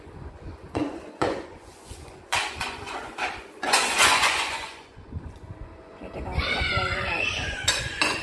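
Plates and stainless steel pots clinking and knocking as they are handled in and around a dishwasher's rack, with a few separate knocks followed by a louder rattle about halfway through.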